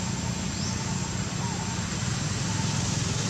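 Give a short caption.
A motor's steady low hum under a constant hiss.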